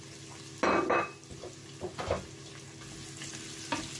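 Chopped red onion sizzling in hot oil in a non-stick frying pan as a wooden spoon stirs it. A couple of loud clatters about a second in, with lighter knocks later.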